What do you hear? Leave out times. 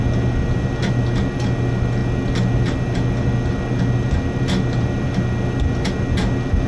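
Light, irregular clicks and taps of a microscope objective lens being handled and screwed into its threaded mount, over a steady low hum of lab equipment.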